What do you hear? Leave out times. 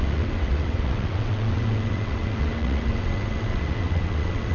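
Ambience of a busy subway terminal.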